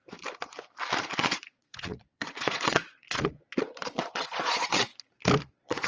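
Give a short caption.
A Panini Score football card box being torn open by hand, with repeated cracking and tearing of the cardboard. The wrapped card packs rustle and knock as they are pulled out and set down.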